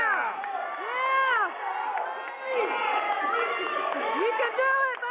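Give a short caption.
Spectators at a wrestling match shouting encouragement, several voices yelling over one another in bursts.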